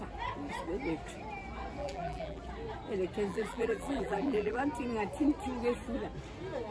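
Speech only: a woman talking without pause, in words the recogniser did not transcribe.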